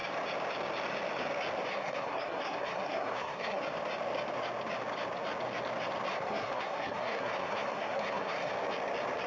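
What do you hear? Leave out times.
S gauge model steam locomotive, a custom PRR 4-8-2 M-1, running with a freight train on metal track: a steady motor and wheel rumble that grows a little louder as it runs.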